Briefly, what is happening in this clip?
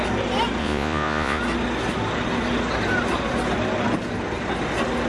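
Steady low drone of a bus engine idling close by, amid street traffic.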